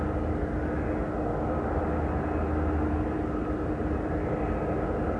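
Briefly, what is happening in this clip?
Distant diesel freight locomotives running, a steady low rumble with a constant hum, slowly growing louder as a train approaches.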